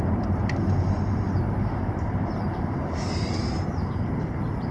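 Steady low background rumble, with a brief hiss about three seconds in.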